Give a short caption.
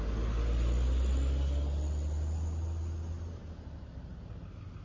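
Heavy diesel bus engine running close by on a narrow road.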